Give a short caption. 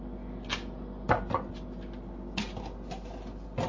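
Thin plastic deli container clicking and crackling as cut-up rotisserie chicken is shaken out of it into a bowl: a dozen or so irregular sharp taps.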